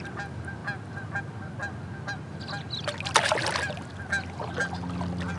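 Water splashing as a released smallmouth bass kicks free at the kayak's side, loudest in a short burst about three seconds in. Geese honk over and over in the background.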